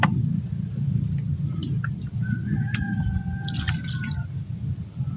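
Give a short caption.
Water dripping and small splashes at the pond surface, a scattering of short drips and clicks over a steady low rumble. A faint thin high whistle runs through most of it.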